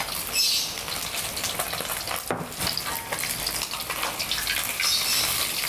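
Hot frying oil sizzling and crackling in a wok, with metal utensils clinking and scraping against the pans and a sharp knock about two and a half seconds in.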